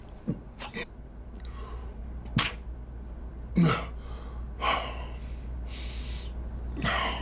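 A man's sharp gasping breaths and forced exhales, about six in a row, the strongest about three and a half seconds in: reactions to deep thumb pressure worked into his chest muscle.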